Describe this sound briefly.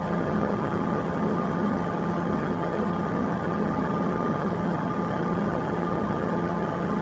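A steady machine-like hum over constant hiss, with a few fixed tones and no change in level.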